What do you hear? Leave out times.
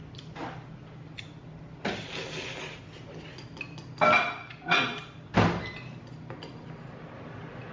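A man eating noodle soup: a long slurp of noodles.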